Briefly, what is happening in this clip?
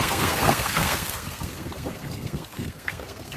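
Water poured from a bucket splashing onto a fibreglass cockpit sole, rinsing away lichen mud.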